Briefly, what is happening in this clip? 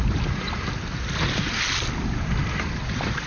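Wind buffeting the microphone in a steady low rumble, with small waves washing and slapping against a boat's hull.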